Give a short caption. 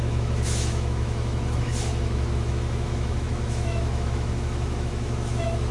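City transit bus heard from inside the cabin while riding: the engine and drivetrain hum steadily, with a few sharp knocks and rattles.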